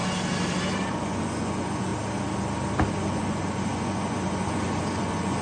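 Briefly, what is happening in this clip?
A two-stroke Detroit Diesel engine runs steadily, driving a large circular sawmill blade through a pine log. The high, hissing noise of the cut comes and goes several times over the engine's drone, and the engine's pitch drops slightly as it takes the load late on.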